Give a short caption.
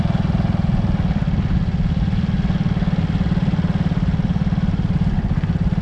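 A vehicle running steadily, its low rumble the loudest sound throughout.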